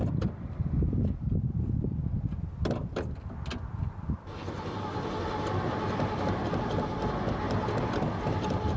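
A 1970s Ford pickup's engine being cranked by the starter while flooded. It turns over unevenly and quietly at first, then from about four seconds in it goes louder and steady with a fast, even pulse and a constant whine.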